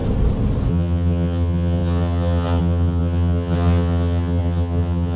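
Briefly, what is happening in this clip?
Cabin noise of a Vityaz low-floor tram under way: a steady low rumble with a faint steady hum and scattered light knocks and rattles.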